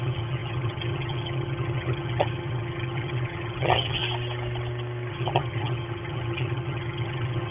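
Steady electrical hum and hiss from a security camera's microphone, with a few faint knocks and scrapes now and then.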